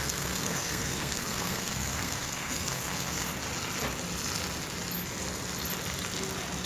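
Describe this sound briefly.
Butter sizzling under pav buns toasting on a hot tawa griddle.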